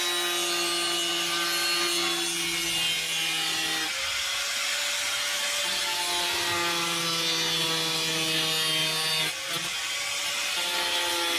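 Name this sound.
angle grinder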